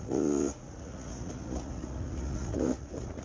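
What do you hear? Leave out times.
Beta Xtrainer two-stroke dirt bike engine running under a rider on a trail, revving up and down with repeated throttle blips and easing off.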